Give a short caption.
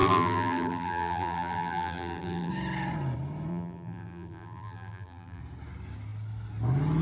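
Lowered Chevrolet Silverado pickup doing burnout donuts: the engine revs hard with its rear tyres squealing.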